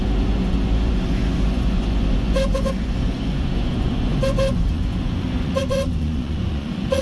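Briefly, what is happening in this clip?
Steady engine and road rumble of a moving car heard from inside the cabin.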